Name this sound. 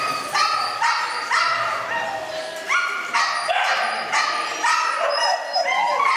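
dog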